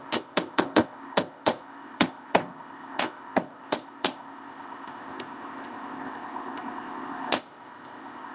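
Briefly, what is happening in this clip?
Cooper's hammer striking a steel hoop driver set on a whisky barrel's metal hoop, driving the hoop down to tighten the staves: quick runs of sharp metal strikes.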